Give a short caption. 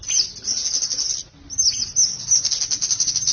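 Scarlet-headed flowerpecker (cit kemade) lure recording.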